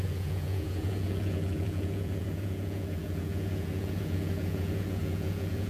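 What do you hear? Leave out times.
Turbocharged 347 stroker small-block Ford V8 idling steadily with no revving, heard through its custom stainless steel turbo exhaust.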